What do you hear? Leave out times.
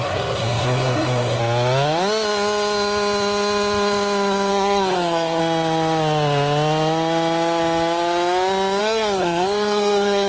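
Husqvarna 560 XP 60 cc two-stroke chainsaw cutting through a large beech trunk.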